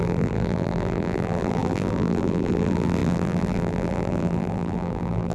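A road vehicle's engine passing by, its low hum swelling to a peak midway and fading again, with a faint click about two seconds in and another near the end.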